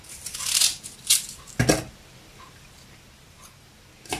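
A few soft knocks and rustles of chopped onion pieces being dropped into a plastic mini-chopper bowl, the sharpest knock just before two seconds in and another near the end.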